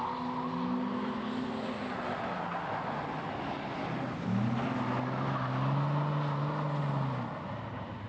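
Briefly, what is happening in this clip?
Car engines revving up and falling back again and again as the cars drift, over tyre squeal and skidding on a dusty surface.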